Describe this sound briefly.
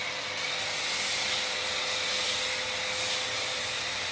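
Pressure washer running and spraying snow foam onto a car: a steady hiss of spray over a constant motor hum.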